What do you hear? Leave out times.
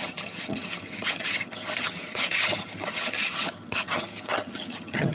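A stack of Magic: The Gathering trading cards handled and sorted, the cards sliding and rubbing against one another with soft scraping.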